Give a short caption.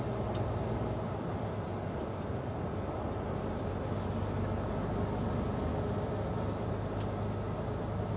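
Truck engine and road noise heard from inside the cab while the truck is driving: a steady low drone with a constant tyre and road rumble.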